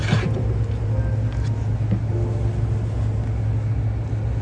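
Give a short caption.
Kitchen knife cutting through a nodoguro (blackthroat seaperch) on a wooden cutting board.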